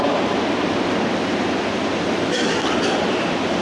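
Steady background hiss and hall noise from the sermon's sound system in a pause between phrases, with one short faint sound about two and a half seconds in.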